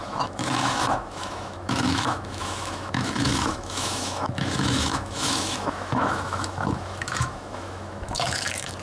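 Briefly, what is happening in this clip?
Kitchen knife slicing through a raw onion onto a plastic cutting board.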